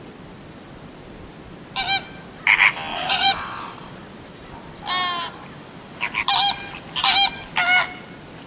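Greater flamingos honking: about a dozen short honks from more than one bird, starting about one and a half seconds in, some overlapping at different pitches.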